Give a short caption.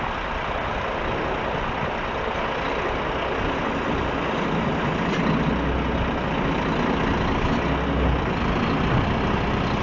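Renault Kerax 380 DXi truck's six-cylinder diesel engine idling steadily while the truck stands still.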